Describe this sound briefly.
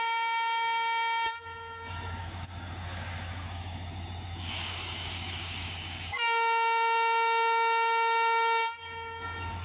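Diesel locomotive air horn sounding a short toot.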